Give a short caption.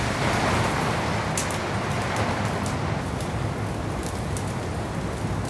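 Heavy rain pouring down on the cabin, a steady rushing hiss, with scattered sharp crackles from the wood fire burning in the hearth.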